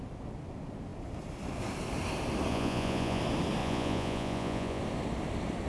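Ocean surf: a low steady wash of water, then a wave breaks about one and a half seconds in and its whitewater hisses, loudest in the middle and easing off near the end.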